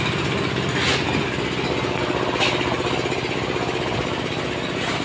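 A small engine running steadily with a fast, even chugging.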